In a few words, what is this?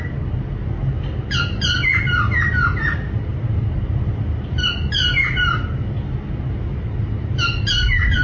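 parrot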